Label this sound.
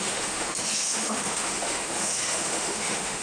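frying food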